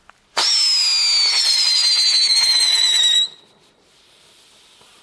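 Turbo Turtle whistling firework going off: a loud, high-pitched whistle starts suddenly about half a second in, its pitch sliding slowly down for about three seconds, then cuts off, leaving a faint fizzing hiss.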